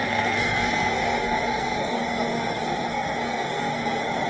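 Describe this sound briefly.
Steady static hiss with a faint low hum, the constant noise floor of a live-camera microphone; any sound of the departing train is not clearly heard above it.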